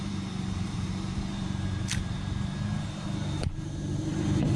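A steady low mechanical hum with sharp metallic clicks and clinks from blue crabs being handled into a stainless steel steamer pot. The loudest clink comes just under three and a half seconds in, and two quick ones come near the end.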